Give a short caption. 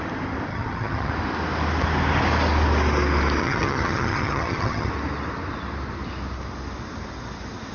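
Cars passing close by on a road, with tyre and engine noise.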